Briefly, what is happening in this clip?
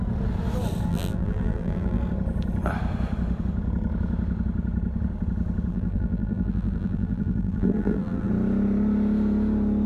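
ATV engine running under load through snow.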